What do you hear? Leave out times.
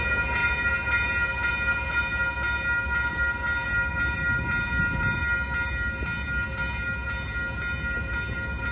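Railroad grade crossing bells, including a Safetran mechanical bell, ringing steadily as the crossing is activated.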